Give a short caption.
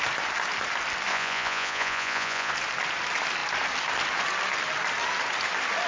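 Audience applauding, dense clapping at a steady level throughout.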